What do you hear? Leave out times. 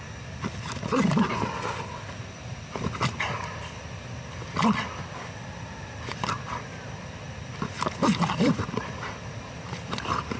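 Young Belgian Malinois growling in short bursts while tugging and gripping a toy, about nine growls spread through.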